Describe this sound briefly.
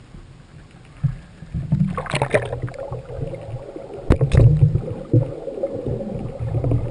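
Muffled underwater sound from a camera in a waterproof housing: low rumbling and sloshing of moving water, with a few sharp knocks.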